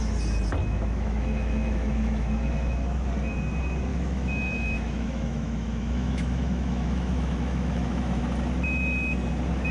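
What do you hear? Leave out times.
Kubota SVL90-2 compact track loader's diesel engine running steadily as the machine drives down the slope and back up, with its reverse alarm beeping in spells while it backs up.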